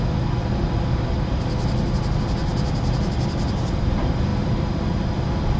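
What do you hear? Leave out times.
Charcoal pencil hatching on sketchbook paper.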